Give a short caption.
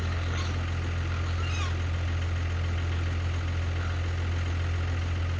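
A motor running steadily, a loud unchanging low hum.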